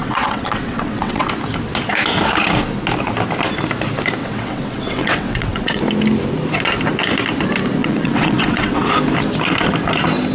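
Hard plastic parts of a toy dough extruder car clicking and clattering as they are handled, with irregular sharp clicks as the hinged hood is opened and dough is picked from the gear rollers.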